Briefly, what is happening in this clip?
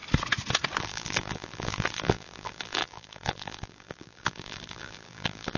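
Hands reassembling a plastic LCD monitor housing: irregular clicks, taps and knocks of plastic parts being handled and set down on a silicone work mat.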